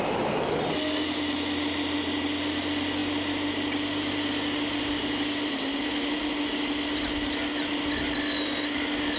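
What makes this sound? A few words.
RC excavator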